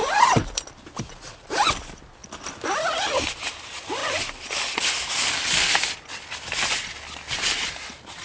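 Zip on a Ventura roof tent's fabric window panel being pulled open in three short strokes, then a longer stretch of zipping and fabric rustle as the flap comes down.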